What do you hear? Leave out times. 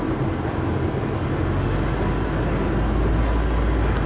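Double-decker bus under way, heard from inside: diesel engine drone and road noise, with the electric radiator cooling fan running at one steady pitch that does not follow engine revs.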